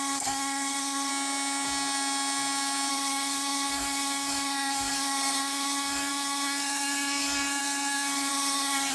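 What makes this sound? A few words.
router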